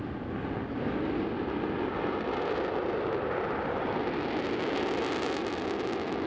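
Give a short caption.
Avro Vulcan bomber's four Rolls-Royce Olympus turbojets in a display pass overhead.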